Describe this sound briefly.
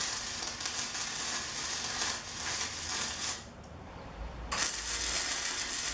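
Electric arc welding on square steel tubing: a steady crackling hiss.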